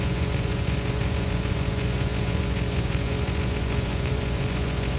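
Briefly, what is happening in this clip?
Steady hiss with a low electrical hum and its overtones, unchanging throughout: background noise on the soundtrack of a silent home-movie transfer.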